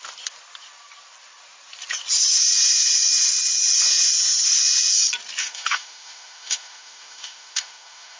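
A steady, even hiss lasting about three seconds that stops abruptly, with a few small clicks and taps before and after it.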